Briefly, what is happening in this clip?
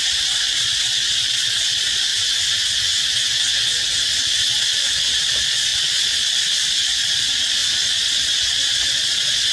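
Steady, continuous drone of a chorus of insects, high-pitched and unbroken.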